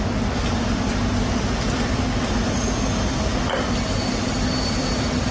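Steady low mechanical rumble with a constant hum, and a single short sharp knock just before three and a half seconds in.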